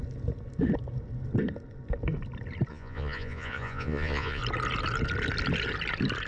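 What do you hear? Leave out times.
Water sloshing and rushing, with scattered sharp clicks and knocks.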